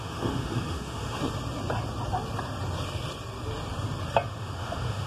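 A long spoon stirring purslane leaves and chopped tomatoes in a metal pot, the vegetables rustling and scraping over a steady sizzle. The spoon knocks sharply against the pot once about four seconds in.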